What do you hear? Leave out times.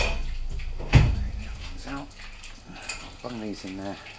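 Metal pots and pans clattering on a gas hob.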